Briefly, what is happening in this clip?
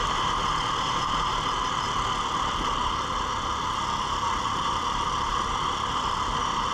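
ATV engine and drivetrain running steadily at a constant cruising speed, with a continuous whine mixed into the drone.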